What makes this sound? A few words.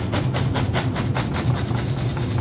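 paintbrush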